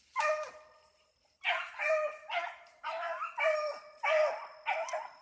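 Rabbit hound baying from the brush: one bay, then after a short pause a run of about seven bays in quick succession, each dropping in pitch at the end. This is the hound giving voice on a rabbit's trail.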